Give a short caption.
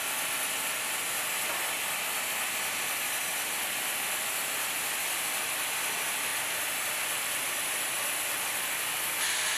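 Sawmill band saw running through a teak log: a steady, loud hiss of the blade in the cut.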